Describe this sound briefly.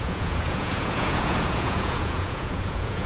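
Ocean surf.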